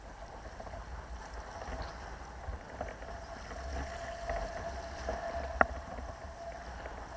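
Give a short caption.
Kayak being paddled through choppy water: water splashing and lapping around the hull, with wind rumbling on the microphone.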